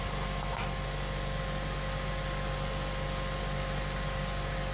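Steady electrical hum with a fan-like hiss, holding a few fixed tones, and a single light click about a second in.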